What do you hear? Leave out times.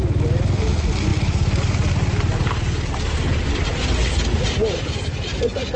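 Street ambience.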